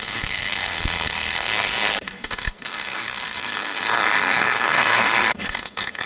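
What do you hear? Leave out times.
MIG welder laying short welds.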